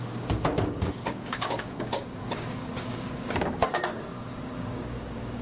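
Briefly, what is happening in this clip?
Sounds of a street-food stall: scattered clinks and knocks of utensils and dishes over a steady hum.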